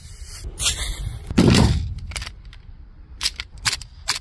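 Airsoft gas pistol magazine being charged from a can of green gas, a high hiss with two louder bursts, then the gas pistol firing: about six sharp shots in the last second and a half.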